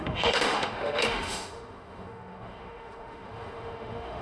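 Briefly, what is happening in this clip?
A semi-trailer's rear swing door being swung shut by hand.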